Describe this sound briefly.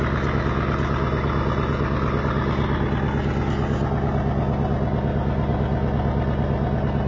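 A fishing boat's engine running steadily with a fast, even beat.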